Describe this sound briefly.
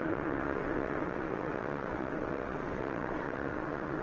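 Airbus A350 on final approach, its Rolls-Royce Trent XWB turbofans at low approach thrust: a steady jet rumble with a held engine whine.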